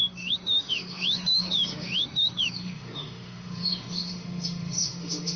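Caged selendang biru songbird singing loudly: a quick run of clear whistled notes that swoop up and down, with short chattering clicks between the phrases.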